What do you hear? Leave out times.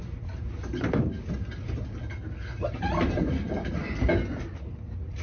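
Handling noises while a puppy is hand-fed from a plastic tub of soaked dog food.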